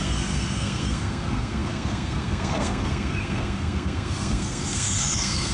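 A stationary double-deck V set electric train humming steadily at the platform, with a thin, falling high-pitched whistle at the start and another near the end, and a single click a little before halfway.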